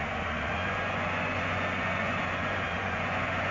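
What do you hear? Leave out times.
Hyundai R210W-9S wheeled excavator's diesel engine running under load as the machine drives itself up ramps onto a low-bed trailer.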